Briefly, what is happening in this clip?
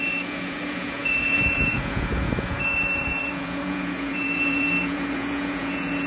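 Everlast TIG torch water cooler running.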